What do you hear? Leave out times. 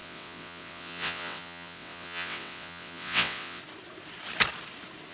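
Stick and leafy branch being swung hard to swat at wasps around their nest in a tree stump: about a dozen sharp swishes and whacks at irregular intervals.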